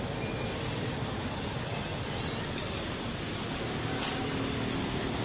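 Steady outdoor background noise with a faint low hum, broken by a sharp click a little after four seconds in.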